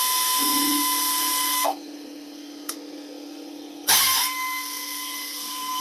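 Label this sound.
air ratchet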